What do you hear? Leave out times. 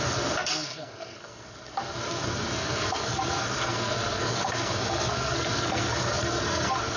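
Chicken wings in buffalo sauce sizzling in a frying pan over a gas burner while being stirred and tossed, with occasional sharp clinks of utensil and pan.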